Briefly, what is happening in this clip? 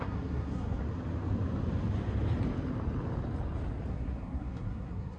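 A motor vehicle passing close by on the street.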